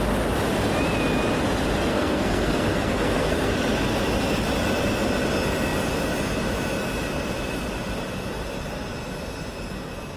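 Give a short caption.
Freight train of autorack cars rolling past, steel wheels running on the rails with a thin high wheel squeal.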